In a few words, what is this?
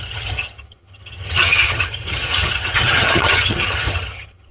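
frying oil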